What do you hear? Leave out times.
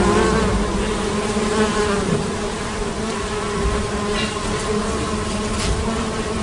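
A swarm of bees buzzing as they forage on maize tassels: a steady wingbeat hum whose pitch wavers up and down as individual bees fly close and away.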